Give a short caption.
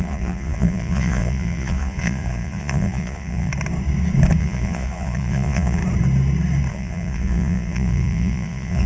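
Off-road vehicle's engine running low and unevenly, rising and falling under load as it crawls over rocks, with now and then a sharp knock.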